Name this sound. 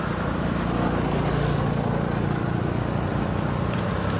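vehicle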